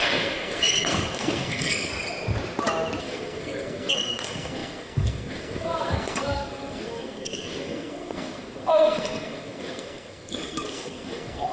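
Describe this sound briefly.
Badminton play on a hall court.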